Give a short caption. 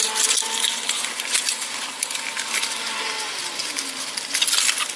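Copy-paper parts of a papercraft model rustling and crinkling as they are handled and pressed together by hand.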